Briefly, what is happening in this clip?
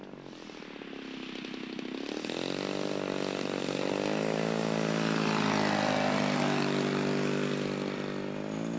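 Engine and propeller of a 40% scale Aeroworks Carbon Cub radio-control airplane in flight.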